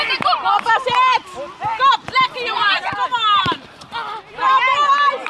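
Shouted calls from football players and coaches during open play, short overlapping voices. A few sharp knocks cut in among them, the strongest about three and a half seconds in.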